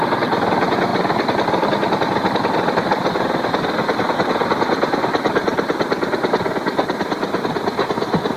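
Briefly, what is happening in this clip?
Railroad motor cars' small two-stroke engines running with a rapid, continuous popping exhaust as the cars pull away along the track.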